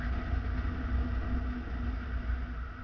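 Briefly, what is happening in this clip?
Yamaha Xenter 150 scooter's single-cylinder engine heard from the rider's helmet, with wind rush on the microphone while moving.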